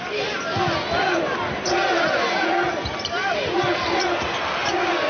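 A basketball dribbled on a hardwood court, bouncing repeatedly, with players' and crowd voices in the arena under it.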